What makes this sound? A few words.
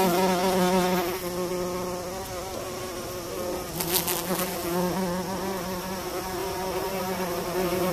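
bumblebee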